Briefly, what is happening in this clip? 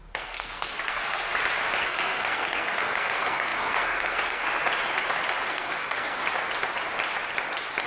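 Audience applauding.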